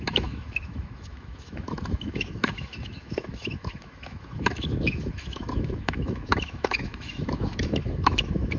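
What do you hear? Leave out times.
Tennis rally on a hard court: sharp, irregular pops of the ball struck by rackets and bouncing, with quick shuffling footsteps between shots, over a low rumble.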